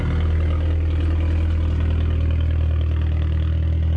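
Car engine idling steadily, a loud, even low drone that neither rises nor fades.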